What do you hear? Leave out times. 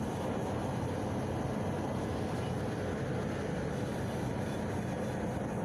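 Cabin sound of a PAZ-32054 bus under way, its ZMZ-5234 V8 petrol engine and drivetrain running: a low rumble with a whine that rises slowly in pitch as the bus gathers speed.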